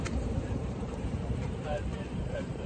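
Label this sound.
ambience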